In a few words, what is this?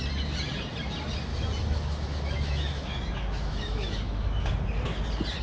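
parakeet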